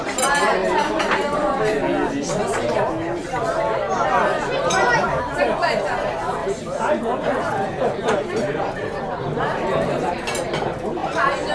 Mortagne. Restaurant terrace ambience
Harbour restaurant terrace. Ambience
Mortagne-sur-Gironde, France, 19 July 2011, 13:46